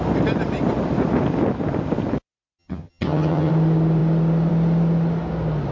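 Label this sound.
car engine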